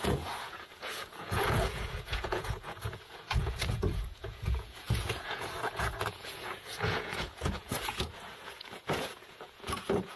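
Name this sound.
firewood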